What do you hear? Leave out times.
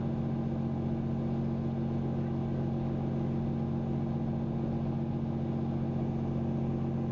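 Mercedes-Benz Conecto city bus heard from inside the cabin, its OM936 six-cylinder diesel running with a steady hum that holds one pitch throughout, neither revving up nor dropping.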